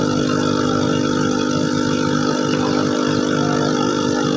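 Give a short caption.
Aquarium air pump running with a steady electric hum.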